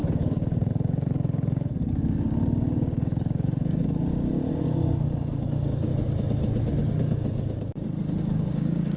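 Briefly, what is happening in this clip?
KTM 300 XC two-stroke dirt bike engine running under the helmet-mounted camera, its pitch rising and falling again and again as the throttle is worked along the trail.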